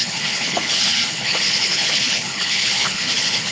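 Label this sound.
insects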